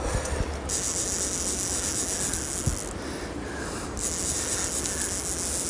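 Salmon fly reel's ratchet buzzing in two spells of about two seconds each while a hooked spring salmon is played on the rod, over a steady low rush of river and wind.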